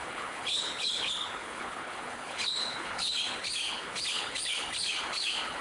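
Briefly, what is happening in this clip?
Javan myna (jalak kebo) calling.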